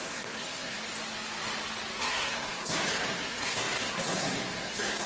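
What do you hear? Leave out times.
Stainless-steel sheet-metal cover panels being handled and set against a bucket elevator's steel frame.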